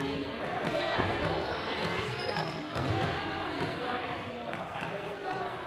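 Balls repeatedly bouncing and knocking on a sports-hall floor, echoing in the large hall, under indistinct chatter of several voices.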